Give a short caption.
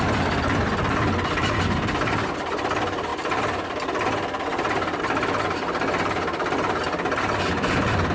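A vehicle's engine running steadily while driving: a low drone with a regular pulsing beat under a wash of road and wind noise.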